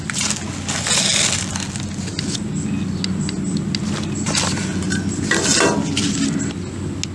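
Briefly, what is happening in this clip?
Rustling and crackling on dry palm leaves with light knocks and clatter as a metal soup pot is handled.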